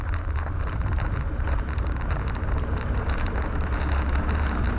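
Wind rumbling on the microphone of a camera carried on a moving bicycle, with tyre noise and scattered small rattles and clicks from the bike.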